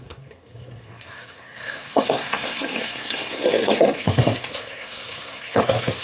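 Kitchen tap water running into a steel sink, starting about one and a half seconds in, with a few clanks of a metal wok against the sink.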